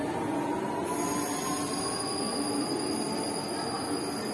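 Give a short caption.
Chennai Metro electric train (Alstom Metropolis) pulling out and accelerating away.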